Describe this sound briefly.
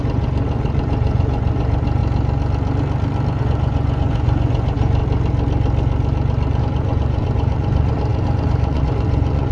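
Ford 1910 tractor's diesel engine running steadily as the tractor drives along, heard close up from the driver's seat.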